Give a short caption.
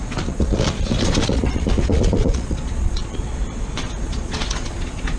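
A knife cutting lemon and aluminium foil crinkling under the hands.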